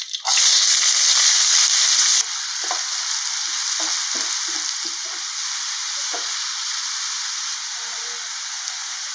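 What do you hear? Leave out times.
Chopped onions sizzling in hot oil in a non-stick frying pan.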